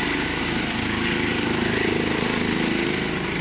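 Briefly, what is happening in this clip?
Eurocopter EC135 helicopter's turbine engines and rotors running loud and steady at close range as it lifts off and hovers.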